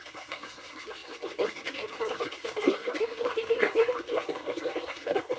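Red wine glugging out of a bottle into a clear plastic pitcher: a continuous gurgling pour that swells in the middle.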